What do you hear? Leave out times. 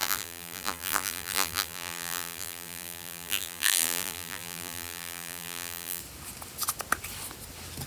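Pressed pink makeup powder being scraped and crumbled out of a plastic compact with the thin handle of a small toy racket: soft scratchy scraping and small ticks.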